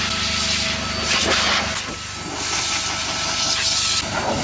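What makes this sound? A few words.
vacuum cleaner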